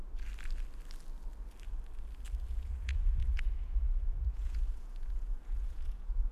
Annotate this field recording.
quiet ambience inside of voluminous hall with decayed rooftop